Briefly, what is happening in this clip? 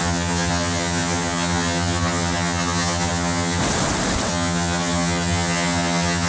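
Heavy rain pouring down onto wet asphalt pavement, a steady even hiss of drops splashing.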